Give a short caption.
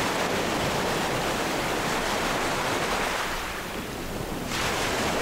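Soft ocean waves washing in, two swells.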